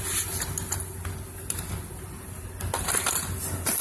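Electric RC truck on a concrete floor: scattered clicks and rattles from the truck and its drivetrain over a faint steady whine, getting busier about three seconds in, with a louder burst of rattle about four seconds in.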